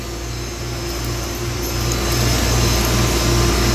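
Steady hum and rushing noise of a fish hatchery's tank room: a low hum with a steady tone above it, growing gradually louder.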